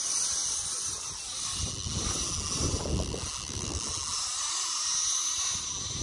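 Steady hiss of sea wind and surf, with low irregular rumbles of wind buffeting the microphone.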